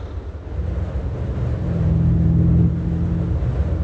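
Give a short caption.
A vehicle passes close by.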